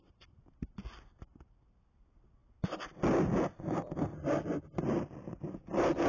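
Handling noise on the camera's microphone: a few faint clicks, then from about three seconds in loud, irregular bursts of rubbing and scraping as the camera is shifted against the telescope eyepiece.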